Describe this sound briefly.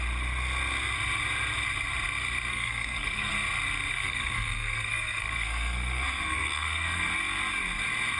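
A motor vehicle driving along a road: a loud, steady running sound of engine and road noise, with uneven low rumble underneath.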